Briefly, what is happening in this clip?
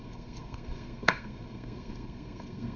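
Soft rustling and small clicks of hands pulling a lump of Play-Doh modeling compound out of its plastic can and kneading it.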